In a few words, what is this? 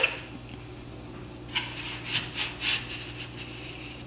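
plastic containers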